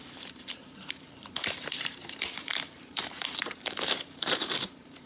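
Small clear plastic bag crinkling in the fingers in irregular bursts as the gold chain inside it is handled, with one sharp crackle just under one and a half seconds in; the crinkling stops about four and a half seconds in.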